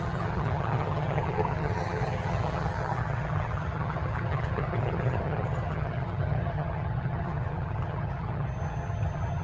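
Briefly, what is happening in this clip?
Cars driving past on a city street: steady traffic noise with a constant low rumble.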